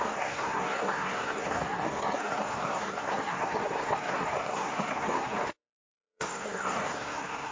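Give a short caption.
Shallow rocky stream rushing and splashing steadily over small cascades between boulders.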